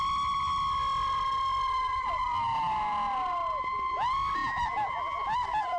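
A group of cheerleaders screaming at the camera: one long, high, held scream that trails off with other voices sliding down, then a second scream from several voices together about three and a half seconds in.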